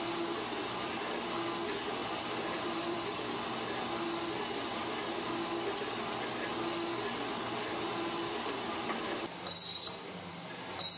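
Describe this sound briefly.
Metal shaper running a light finishing cut on steel, 10 thousandths deep with 10 thousandths feed per stroke.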